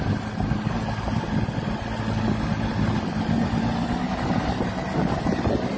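Motorcycle engine running at steady low revs, with wind noise on the microphone.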